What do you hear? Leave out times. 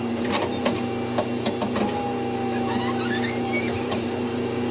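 Backhoe's diesel engine running steadily, heard from inside the cab.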